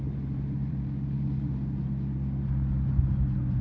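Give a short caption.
Gyrocopter's engine and pusher propeller running on the ground before takeoff, a steady engine note that slowly grows louder.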